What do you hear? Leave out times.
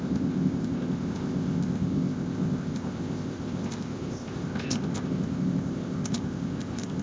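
Steady low engine and airflow noise inside the cabin of a Thai Airways Airbus A380-841, heard from a window seat over the wing, its Rolls-Royce Trent 900 engines running as the aircraft moves slowly on the ground.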